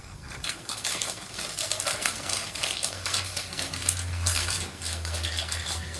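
Plastic blind-bag wrapper crinkling and rustling as it is handled and torn open by hand. A steady low hum comes in about two and a half seconds in.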